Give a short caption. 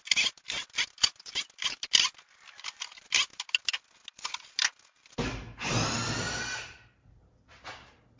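Sped-up clatter of a wooden shipping crate being taken apart with a cordless drill: a rapid run of clicks and knocks from screws, bolts and plywood panels.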